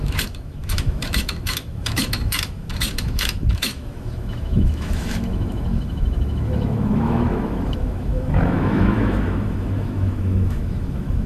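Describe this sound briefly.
Metal clicks and rattles of shotgun parts being handled during cleaning and oiling. Sharp single clicks are scattered throughout.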